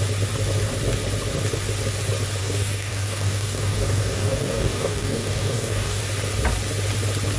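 Button mushrooms and zucchini sizzling in a pan: a steady frying hiss, with a low steady hum underneath and a few faint ticks.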